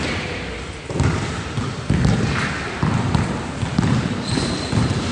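Basketball being dribbled on a hard court floor during play: a few irregular bounces, roughly a second apart.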